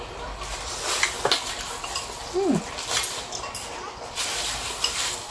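People slurping noodles in several short noisy draws, with light clicks of chopsticks and spoons against bowls, and a brief falling squeak about two seconds in.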